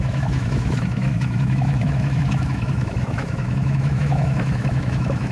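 Boat's 200 HP Mercury outboard motor running steadily at a constant low hum, with a steady hiss over it. The sound cuts off just before the end.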